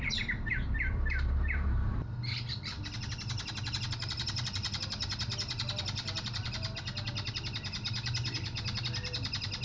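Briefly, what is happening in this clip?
Male cucak ijo (leafbird) singing loudly. Bursts of quick, sharp downslurred whistles alternate with long stretches of rapid, dense chattering warble.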